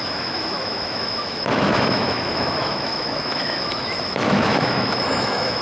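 Fireworks shells bursting: two loud booms about two and a half seconds apart, each dying away in a short echoing tail, over a steady high-pitched tone.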